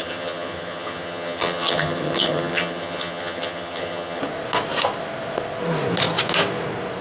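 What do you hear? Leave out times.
Metal spoon and fork clinking against a ceramic plate while eating: scattered sharp clicks.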